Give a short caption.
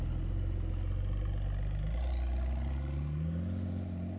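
Gemballa Marsien's flat-six engine (a modified Porsche 911 Turbo S) running at low speed as the car drives off.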